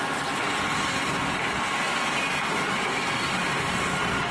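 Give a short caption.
Heavy earthmoving machinery running steadily, mostly Kobelco hydraulic excavators at work.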